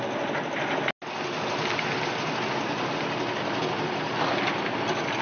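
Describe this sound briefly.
An engine running steadily at a constant speed, a dense drone with several steady tones.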